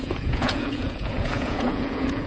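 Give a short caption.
Mountain bike riding fast down a dirt trail: wind on the microphone and tyres rolling over dirt, with frequent knocks and rattles from the bike over bumps.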